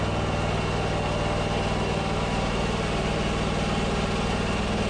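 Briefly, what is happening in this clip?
Commercial zero-turn mower's air-cooled engine running steadily at low speed.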